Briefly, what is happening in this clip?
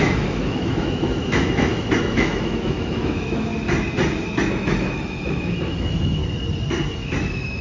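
R160 New York City Subway train pulling into an elevated station.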